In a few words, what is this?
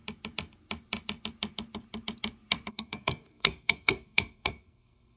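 tapping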